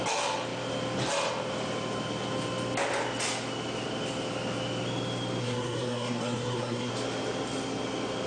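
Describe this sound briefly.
Sheet-metal V-grooving (V-cutting) machine running.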